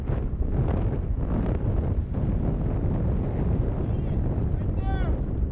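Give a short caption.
Wind rushing over a helmet-mounted action camera's microphone as a mountain bike is ridden fast down a dry dirt trail, with the bike rattling and clattering over the rough ground.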